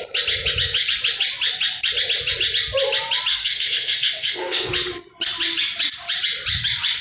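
Rapid, even chirping of a small bird, about ten chirps a second, with brief breaks about half a second in and again near five and a half seconds in. Underneath are a few soft knocks and scrapes of a steel spoon against a steel kadhai as food is scooped out.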